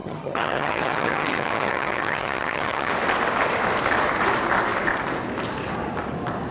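Audience applauding, starting abruptly about half a second in and tapering off near the end.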